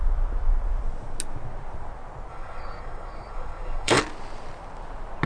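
Compound bow shot: a single sharp crack as the string is released about four seconds in, followed a little over a second later by a faint tick. A low wind rumble runs underneath.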